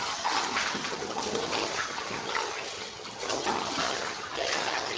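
Water splashing and sloshing in a small indoor dog pool as a dog paddles through it, with repeated short splashes over a steady wash of moving water.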